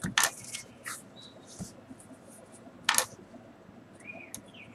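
Pencil writing on paper: short scratchy strokes and small taps, with two louder scrapes about half a second in and about three seconds in.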